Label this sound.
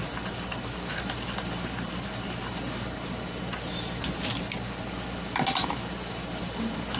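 hand tool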